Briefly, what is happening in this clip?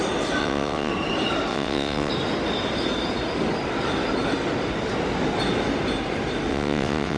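R62A subway train rolling into an underground station, with a heavy, steady rumble of wheels on rail and clacking over the rail joints.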